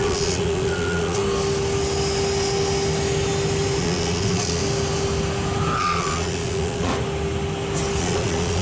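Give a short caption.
Lathe running with a steady hum while an aluminium pot body is turned on it, the hand-held cutting tool scraping and shaving metal chips off the spinning pot.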